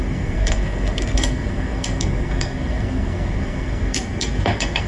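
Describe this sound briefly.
Scattered sharp metal clicks and taps as transmission gears, shafts and shift parts are fitted by hand into the aluminium crankcase of a Honda CR85R two-stroke engine.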